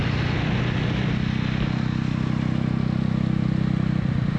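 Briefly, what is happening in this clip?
Small motor scooter engines running steadily at riding speed, with wind and road noise rushing over the microphone; the engine note shifts up and down slightly a few times.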